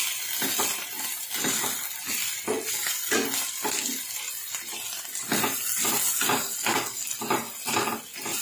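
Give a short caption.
Chopped onion and garlic sizzling in hot oil in a stainless steel frying pan while a wooden spatula stirs them, scraping and knocking against the pan many times.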